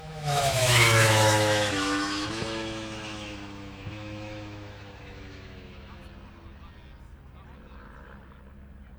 Silverstone Circuit, Towcester, UK - british motorcycle grand prix 2021 ... moto grand prix ...
moto grand prix qualifying two ... wellington straight ... dpa 4060s to Zoom H5 ...
East Midlands, England, United Kingdom, August 2021